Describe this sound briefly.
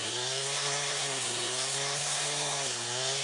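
Backpack brush cutter's small petrol engine running hard, spinning a four-line nylon trimmer head through weeds.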